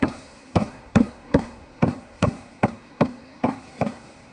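Knife chopping raw meat on a wooden cutting board: about ten sharp, evenly spaced chops, two to three a second, stopping near the end.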